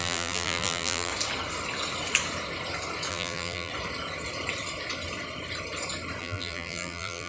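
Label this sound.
rain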